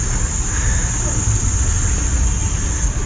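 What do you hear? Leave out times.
Outdoor ambience: a steady low rumble under a constant high-pitched drone of insects.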